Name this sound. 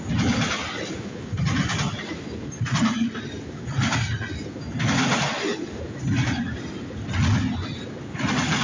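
freight train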